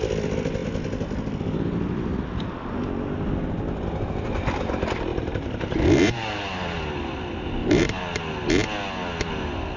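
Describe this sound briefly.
Enduro motorcycle engine revving up and down as it is ridden off-road.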